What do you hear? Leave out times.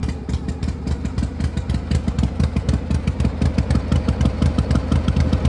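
Small single-cylinder stationary engine starting and running with a fast, even chug, for a miniature model engine belt-driving a toy oil mill.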